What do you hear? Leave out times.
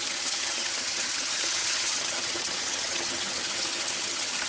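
Eggplant planks sizzling in a stainless steel frying pan.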